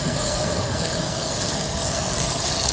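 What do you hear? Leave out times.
Yakitori chicken skewers sizzling steadily on a grill plate over a portable cassette gas stove.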